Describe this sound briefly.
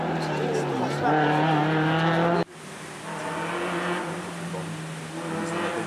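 Peugeot 309 GTI16 rally car's four-cylinder engine revving hard and dropping back again and again through gear changes and braking, in several separate passes that change abruptly.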